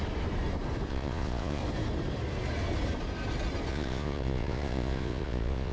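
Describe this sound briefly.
Freight cars of a long train rolling past at about 42 mph: a loud, steady rumble of steel wheels on rail.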